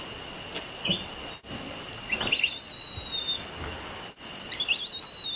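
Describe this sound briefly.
Spider monkeys giving their whinny calls.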